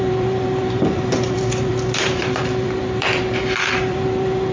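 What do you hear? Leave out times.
Small plastic zip-lock bag crinkling as it is handled and opened, and small metal screws and nuts clicking as they are tipped out onto a tabletop: a few short separate bursts of rustle and clicks over a faint steady hum.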